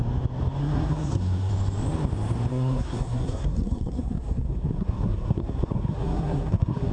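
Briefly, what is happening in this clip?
Semi truck's diesel engine revving hard through a drift, heard from a camera on the truck's side with heavy wind buffeting the microphone.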